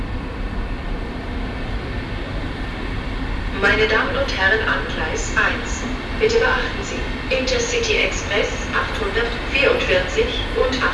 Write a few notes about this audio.
zugeinfahrt, lautsprecheransage, zugabfahrt, abends, soundmap nrw, - social ambiences, topographic field recordings